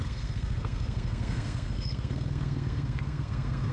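Motorcycle engine running steadily at a low pitch.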